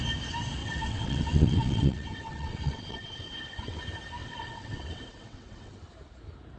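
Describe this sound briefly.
Tram running on a curved track, its wheels squealing in a few steady high tones over a low rumble.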